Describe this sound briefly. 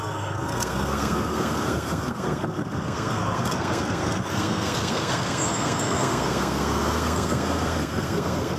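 SYM K-Blade 125 motorcycle on the move in city traffic: steady engine and road noise mixed with wind rushing past.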